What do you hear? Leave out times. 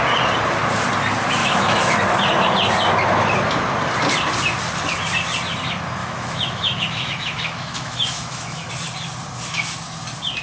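Young chickens giving many short, high chirps and soft clucks while preening, with some rustling of feathers.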